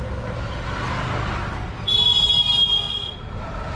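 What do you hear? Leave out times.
Steady rumble of busy street traffic.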